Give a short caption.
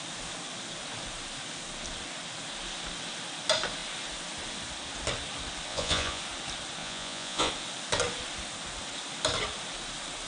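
Sweet potato balls deep-frying in a pan of oil: a steady sizzle.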